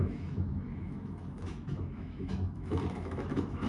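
Stretch pressure bandage being unwound from the upper arm, faint irregular crackling and rustling as its layers pull apart, a little louder near the end.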